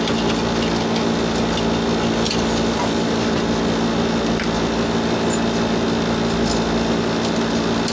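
A steady hum runs through the room, with a few sharp small clicks and knocks as the grow light's wires and housing are handled.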